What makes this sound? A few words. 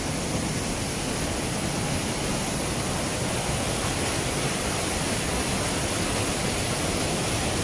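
waterfall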